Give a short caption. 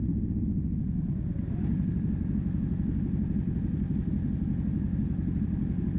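Harley-Davidson Fat Bob's V-twin running under way through a KessTech ESM3 exhaust, its note rising and falling several times with throttle and gear changes.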